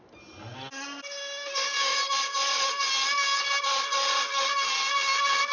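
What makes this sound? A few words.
CNC router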